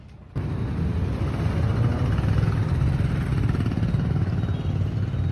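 Steady motor vehicle engine and road noise, cutting in abruptly about half a second in.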